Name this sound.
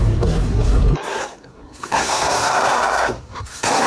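hose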